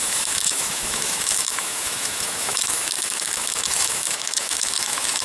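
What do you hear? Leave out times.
Hand-stitching a leather sheath held in a small bench vise: needles and thread handled and pulled through the leather, giving irregular light clicks and scratchy rustles.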